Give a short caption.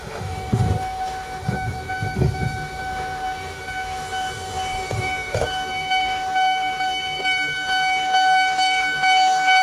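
Japanese level-crossing alarm ringing in a steady repeating pattern, growing louder.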